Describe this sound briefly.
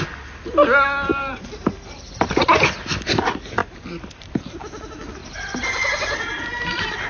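Goats bleating, about five separate wavering calls spread out, with quieter pauses between them.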